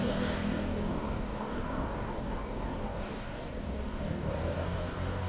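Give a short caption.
Engine of a moving road vehicle running under way over a steady rush of road noise, its pitch drifting gently up and down as speed changes.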